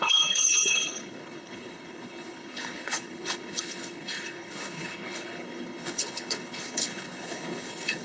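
A sharp metallic clink about half a second in that rings on briefly like a bell, then scattered light metal clicks and ticks as bolts, washers and nuts are handled and fitted at the steel hub of a combine harvester's tine reel.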